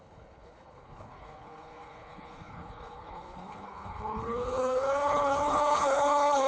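FG Modellsport 1/5-scale RC car's two-stroke gasoline engine running, faint at first, then rising in pitch and growing steadily louder as the car accelerates and approaches, loudest near the end.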